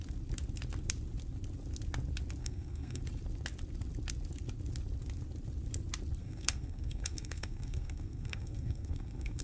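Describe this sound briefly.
Wood campfire crackling: irregular sharp pops and snaps over a low steady rumble.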